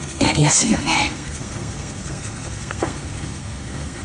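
Paper blending stump (tortillon) rubbing pencil shading into drawing paper: a few soft, scratchy strokes about half a second in, then a single faint tick near three seconds.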